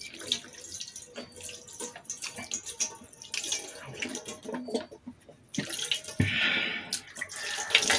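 Water poured from a steel pot over a hand, splashing and dripping into a steel plate, with small metallic clinks. About two-thirds of the way in the pour becomes a steadier stream.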